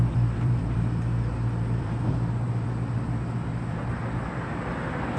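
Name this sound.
motor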